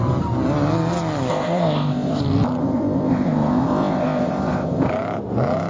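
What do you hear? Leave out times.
Off-road race trucks' engines revving hard as they race past over rough dirt. The engine note keeps rising and falling with the throttle, and more than one truck is heard in turn.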